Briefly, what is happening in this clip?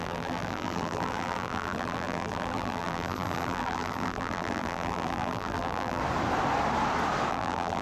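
Steady traffic noise of a busy city avenue: engines and tyres of passing cars, taxis and a pickup-based tow truck towing a car.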